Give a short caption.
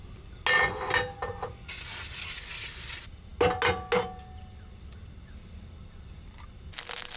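Camp cooking gear being handled.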